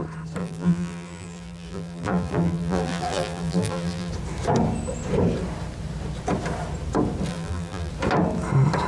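Irregular light metallic clicks and short squeaks as a washer and nut are fitted by hand onto a riding mower's drive-belt pulley bolt, with the sharpest clicks about halfway through and near the end.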